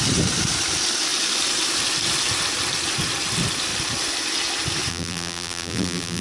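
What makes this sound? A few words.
water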